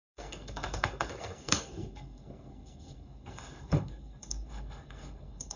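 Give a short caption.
Typing on a laptop keyboard.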